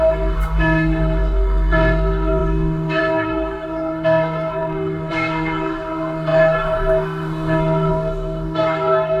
troisvierges, church, bells
The church bells of Troisvierges. Here a recording of the 6pm bell play.
Troisvierges, Kirche, Glocken
Die Kirchenglocken von Troisvierges. Hier das Glockenspiel von 6 Uhr abends.
Troisvierges, église, cloches
Les cloches de l’église de Troisvierges. Voici l’enregistrement du carillon de 18h00.
Projekt - Klangraum Our - topographic field recordings, sound objects and social ambiences